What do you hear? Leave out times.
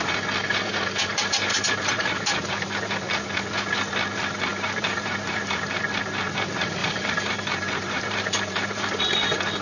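Metal lathe running with a boring bar cutting the inside of a rotavator hub turning in the chuck. A steady hum is overlaid by dense rapid clicking and rattling.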